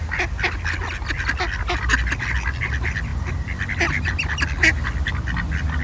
lippstadt, ducks
typical sound of this city ("venice of westphalia"). a flock of water birds: ducks, coots, swans etc.
recorded june 23rd, 2008.
project: "hasenbrot - a private sound diary"
Lippstadt, Germany